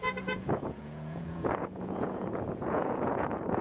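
A vintage sports car sounds a short horn toot right at the start while its engine runs at low revs close by. Over the last two seconds the engine noise grows louder as the car pulls away.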